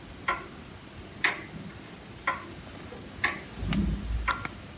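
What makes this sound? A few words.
pendulum clock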